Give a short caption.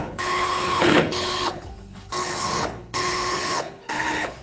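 Electric screwdriver driving the screws back into a tumble dryer's casing in about seven short bursts, its motor whine dropping in pitch as each burst ends.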